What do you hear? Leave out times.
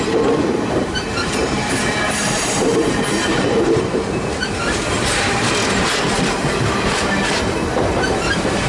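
Stainless steel passenger cars of VIA Rail's Canadian rolling past close by. The wheels click over the rail joints in an uneven run of clacks, with brief high wheel squeals now and then.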